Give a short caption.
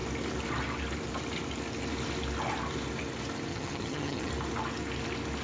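Whole fish frying in hot oil in a pan: a steady bubbling sizzle with occasional small pops. A steady low hum runs underneath.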